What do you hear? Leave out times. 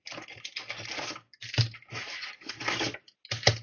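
Cardboard trading-card box and foil card packs being handled, crinkled and torn open.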